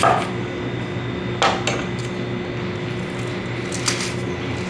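Two sharp knocks of a cleaver on a wooden cutting board, about a second and a half apart, then light crackling of dry onion skin being peeled by hand near the end.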